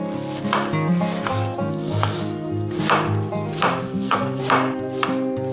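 Kitchen knife shredding cabbage on a wooden cutting board: sharp chops at an uneven pace, roughly one or two a second, loudest around the middle.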